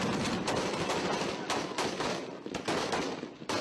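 Sustained automatic gunfire: a rapid, dense string of shots that thins into separate shots in the last second or so.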